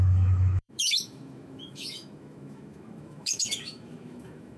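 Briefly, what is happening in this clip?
Young Fischer's lovebird giving sharp single chirps scattered through.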